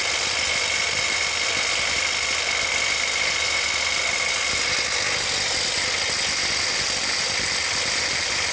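Bull BL800NM 21 V cordless impact wrench hammering steadily on a nut tightened to 1020 Nm, well above its 800 Nm rating, trying to break it loose; the rapid hammer blows blur into one loud, even rattle with a steady high whine. It stops suddenly at the end.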